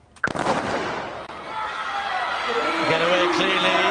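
A starter's gun fires once, sharp and loud, about half a second in, starting a 200 m sprint. The stadium crowd's noise then swells, and a man's voice joins in during the second half.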